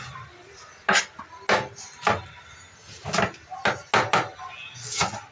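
Large kitchen knife chopping an onion on a plastic cutting board: about eight sharp knocks at uneven intervals, starting about a second in.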